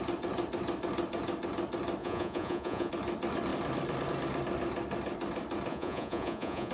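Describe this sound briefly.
Computerized embroidery machine stitching an in-the-hoop design at a fast, steady stitch rhythm.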